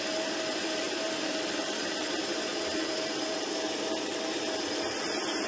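Electric stand mixer running at a steady speed, its whisk beating egg yolks and sugar in a stainless-steel bowl: an even motor whine.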